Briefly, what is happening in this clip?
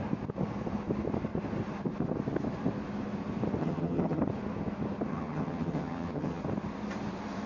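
Wind buffeting the microphone over the rush of sea water churning along a cargo ship's hull, with a steady low engine hum underneath.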